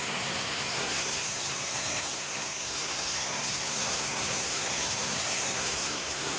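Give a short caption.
Heavy downpour of rain mixed with small hail, falling steadily as an even hiss through the pine woods and onto the gravel.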